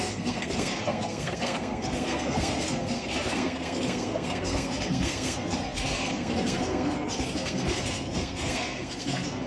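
Fully automatic PET bottle blowing machine running: a steady, loud mechanical clatter and rattle with a hissing noise over it, with no pause.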